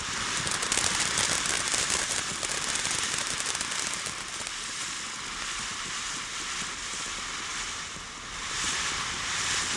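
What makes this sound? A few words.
firework fountain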